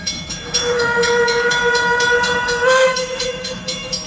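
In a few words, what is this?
steam locomotive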